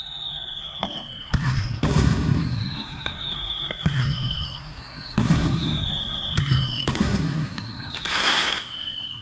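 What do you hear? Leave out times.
Japanese fireworks display.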